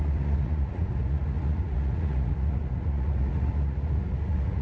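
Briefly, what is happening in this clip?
Steady low rumble of engine and tyre noise heard inside the cabin of a moving Toyota Innova.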